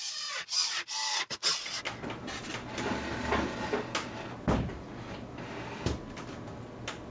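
A wooden table being shifted by hand: wood scraping and rubbing, with scattered clicks and a sharp knock about four seconds in.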